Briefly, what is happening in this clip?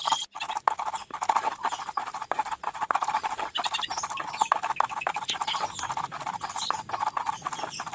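Stone pestle grinding and pounding spice paste on a flat stone mortar (cobek ulekan): a fast, uneven run of scraping knocks.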